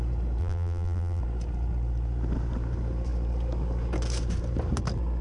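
Fishing boat's engine running steadily with a low drone. A brief rustle and a few clicks of handled gear come about four seconds in.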